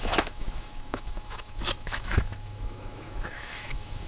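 Handling of a Blu-ray box set's packaging: scattered light clicks and taps of plastic and cardboard, with a brief rustle about three and a half seconds in.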